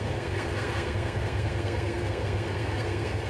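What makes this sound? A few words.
machine hum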